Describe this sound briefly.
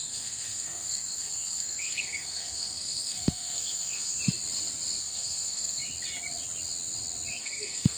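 Steady high-pitched insect chorus.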